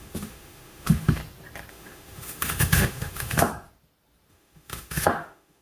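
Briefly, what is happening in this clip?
Cleaver-style kitchen knife chopping firm raw produce into cubes on a wooden cutting board: separate knocks of the blade on the board, irregularly spaced with short pauses between groups.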